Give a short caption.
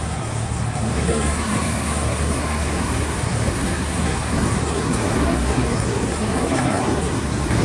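Hydraulic car-shell baler running: the steady drone and pump whine of its hydraulic power unit as the press lids close over the scrap car body.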